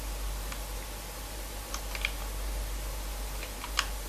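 About half a dozen light, scattered clicks from someone working a computer's mouse and keys, over a steady low hum.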